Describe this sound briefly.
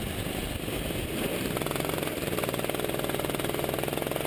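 Go-kart's small engine heard from the kart itself at racing pace, its pitch climbing steadily on the straights and dropping back sharply a few times as the throttle is lifted for corners.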